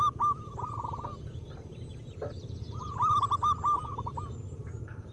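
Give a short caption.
Zebra doves (perkutut) cooing.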